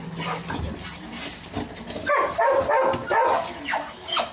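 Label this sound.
dog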